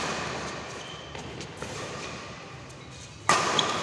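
Two sharp badminton racket strikes on the shuttlecock, one at the start and a louder one about three and a half seconds in, each ringing on in the echo of a large hall.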